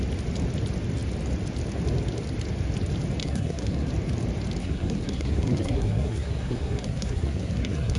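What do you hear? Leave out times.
Steady heavy rain during a thunderstorm, with a low rolling rumble of thunder that swells and ebbs, and individual raindrops ticking close by.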